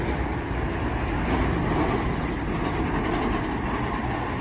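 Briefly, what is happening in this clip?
City street traffic with buses' diesel engines running and passing, a steady rumble throughout.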